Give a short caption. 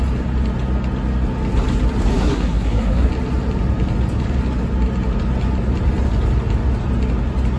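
Volvo B11RT coach's 11-litre six-cylinder diesel running as the coach drives, heard inside the passenger cabin as a steady low drone. A few short knocks or rattles come through.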